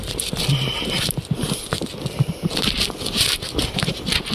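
Uneven crackling and rustling close to the microphone, a scatter of short clicks with no steady rhythm, from movement in falling snow.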